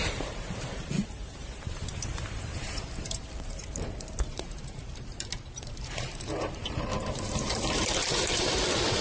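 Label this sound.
pouring water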